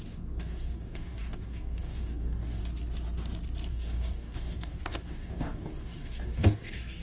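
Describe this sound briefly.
Baseball trading cards being flipped through one by one in gloved hands: a stream of soft paper flicks and slides.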